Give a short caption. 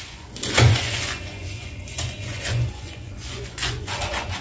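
A knife scraping and crunching through a slab of sesame-coated puffed-rice chikki in a steel plate as it is pressed and cut into pieces: faint, irregular strokes.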